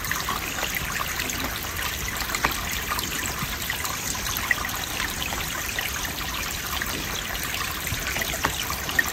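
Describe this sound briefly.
Small, shallow forest brook trickling over stones: a faint, steady babble of water.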